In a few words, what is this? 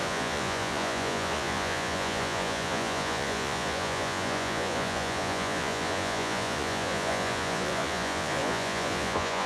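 waterfall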